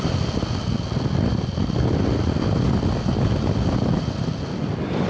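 Strong wind buffeting the microphone: a loud, gusty low rumble.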